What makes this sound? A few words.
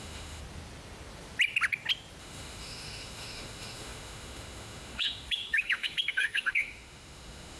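bulbul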